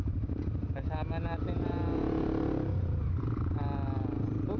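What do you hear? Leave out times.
Yamaha WR155R dirt bike's single-cylinder four-stroke engine running under way on a rough dirt trail, heard close up from the bike.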